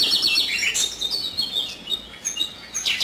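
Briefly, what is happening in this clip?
Common nightingale singing: a string of varied phrases of rapid trills, fast repeated notes and clear whistles, separated by short pauses.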